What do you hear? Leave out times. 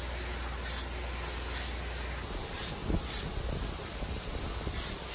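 Closed-cell spray foam gun spraying insulation onto a metal building's roof.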